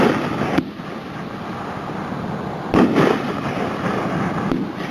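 Dominator Braggin Rights firework cake firing aerial shells. Each shell bursts with a sudden bang followed by a short hissing crackle, once at the start and again about three seconds in. Single sharp pops come about a second in and near the end.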